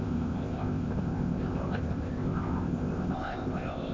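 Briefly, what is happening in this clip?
Steady, loud, even low rumble of a Boeing 737-400's CFM56 engines and rushing airflow, heard inside the cabin from a seat over the wing during final approach with the flaps extended.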